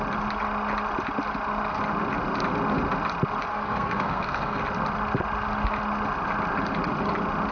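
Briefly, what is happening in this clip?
Steady, muffled underwater noise picked up by a camera held under the water.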